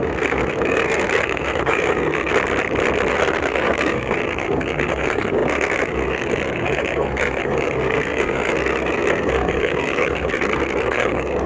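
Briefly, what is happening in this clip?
Steady street noise from a camera on a bicycle riding in traffic on a wet road: car and tyre noise with a constant fine crackling rattle.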